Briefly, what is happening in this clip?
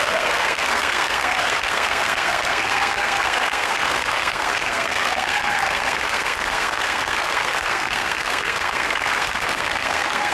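Concert audience applauding, with scattered cheers, as a tune ends.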